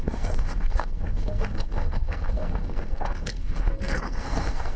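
Crisp fried chicken crust crunching as it is bitten and chewed close to the microphone: a quick run of sharp crunches with no pause.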